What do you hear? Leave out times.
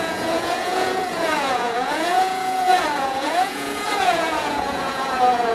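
Cheap handheld electric circular saw running and cutting through a plastic barrel.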